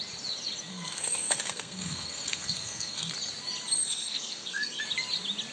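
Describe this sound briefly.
A bee buzzing in short bursts at lemon blossoms, over many small birds chirping in the background.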